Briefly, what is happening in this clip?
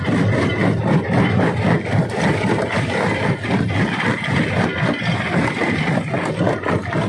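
Rock crusher at work, stone clattering and grinding through it in a dense, continuous rattle of knocks, over the steady running of the machine.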